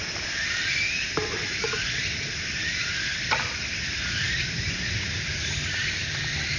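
Steady high-pitched insect chorus with short repeating chirps, and a couple of light clicks.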